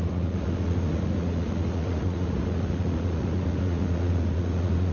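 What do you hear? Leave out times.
Steady drone of a light aircraft's engine and propeller in flight, heard inside the cockpit: a loud, even low hum with a constant hiss over it.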